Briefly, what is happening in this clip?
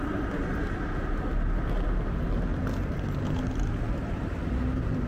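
Road traffic with a steady low rumble.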